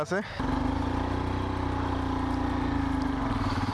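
Motorcycle engine pulling away from a stop: a steady drone whose pitch rises a little and then holds, with fast even firing pulses.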